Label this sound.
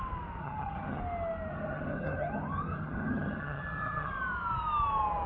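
fire truck siren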